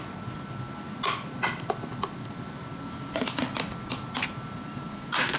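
Metal spoon tapping and scraping against plastic food containers: a scattering of light clicks and taps, the sharpest about a second in and near the end.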